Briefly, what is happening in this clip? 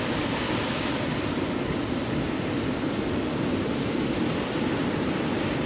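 Waterfall water rushing in a steady, even stream of noise, with no change in level.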